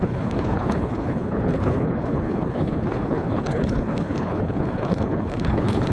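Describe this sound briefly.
Steady wind rush buffeting an action camera's microphone during a road ride, mixed with road and vehicle running noise; an even, unbroken rumble.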